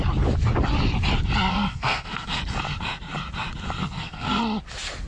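A pug breathing hard in quick, regular strokes, heard close up from a camera mounted on her harness, with two short pitched grunts, one about one and a half seconds in and one near the end. Wind rumbles on the microphone throughout.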